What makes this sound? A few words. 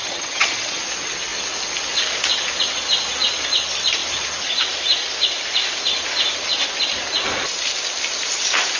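leaf plucking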